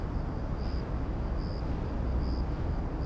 Central Park, Shinjuku-ku, Tokyo - violin practice
lady practicing violin in a small arbor. unfortunately finished as soon as I walked by with the recorder. (roland -r07)